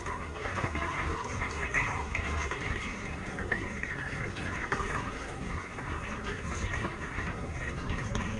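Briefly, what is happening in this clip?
Water dripping and splashing from an upside-down bottle into a glass jar onto a shungite pyramid.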